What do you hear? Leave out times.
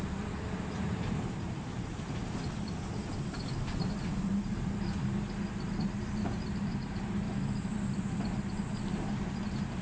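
Route bus's diesel engine running as the bus drives along, with road and tyre noise, heard from inside the cabin at the front.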